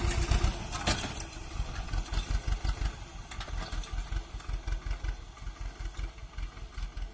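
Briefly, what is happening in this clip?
Swaraj 724 XM tractor's two-cylinder diesel engine running as it drives past towing an air-blast orchard sprayer, with the sprayer's blower adding a hiss.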